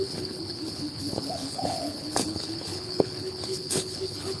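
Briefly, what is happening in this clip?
Steady high insect drone.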